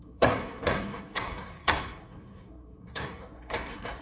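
An egg being tapped against the rim of a frying pan, a series of sharp knocks with a short metallic ring, about eight taps, the four loudest in the first half: an attempt to crack it with one hand.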